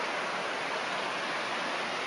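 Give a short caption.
Fast-flowing river rushing over rocks, a steady hiss of water.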